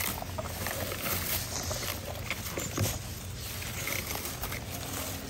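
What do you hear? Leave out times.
Rustling and light clicking of low wild blueberry bushes being combed with a berry-picking scoop.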